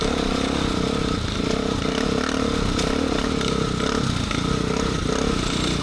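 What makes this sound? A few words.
motorcycle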